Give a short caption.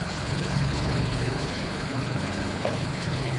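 Steady low hum and hiss of background noise.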